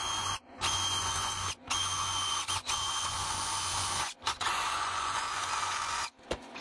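A hole saw in a drill cutting through the brass radiator bottom tank, with a steady grinding and a faint high whine. It comes in several short runs broken by brief gaps.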